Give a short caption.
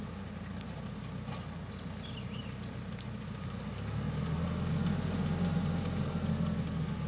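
TYM compact tractor's diesel engine running steadily while driving a three-point post hole auger.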